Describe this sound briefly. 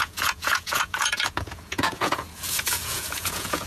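Channel-lock pliers working a brass faucet loose from a plastic sink.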